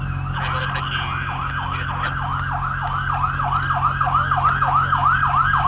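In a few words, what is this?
siren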